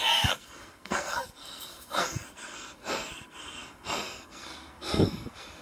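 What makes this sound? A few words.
breathing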